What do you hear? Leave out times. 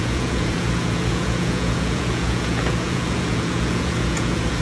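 Steady low hum and hiss of a running fan or similar small motor.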